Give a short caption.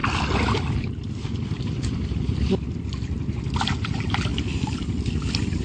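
Shallow muddy water splashing and trickling as hands scoop through it and gather up a fine mesh fishing net, with scattered small splashes and drips.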